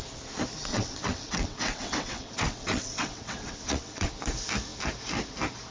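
Small dogs' paws and claws landing and scrabbling on a bare mattress as they jump and play: a quick, irregular run of thumps and clicks.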